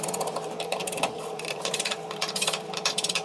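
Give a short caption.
Small clicks and taps of precision screwdrivers and fingertips working on the opened frame of a Samsung A3 phone, many in quick succession, over a steady hum.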